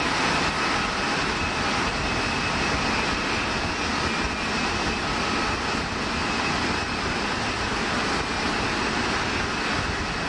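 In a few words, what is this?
jet engine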